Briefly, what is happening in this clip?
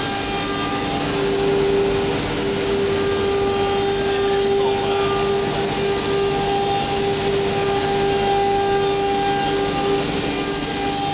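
ATC CNC router spindle running with a steady whine.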